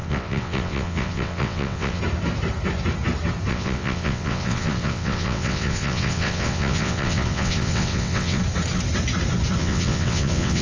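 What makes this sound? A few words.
steam train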